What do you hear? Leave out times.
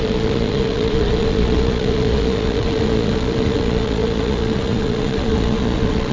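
Automatic car wash gantry machinery running through its touchless cycle, heard from inside the car's cabin: a steady rushing noise with a constant hum.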